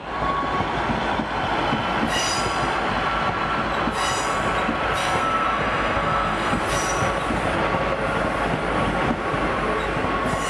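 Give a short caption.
A diesel multiple unit passenger train passes close and pulls away around a curve.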